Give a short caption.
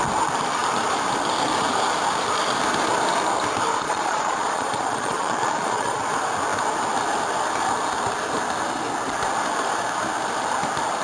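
Large-scale garden railway train running on its track, heard from aboard one of its cars: a steady rolling rattle of wheels on rail with rapid clicking, the clickety-clack of the moving cars.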